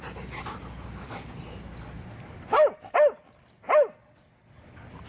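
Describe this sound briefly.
A dog barking.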